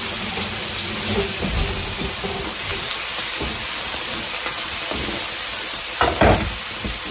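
Filet mignon steaks sizzling steadily in foaming butter in a hot cast iron skillet, with one sharp knock about six seconds in.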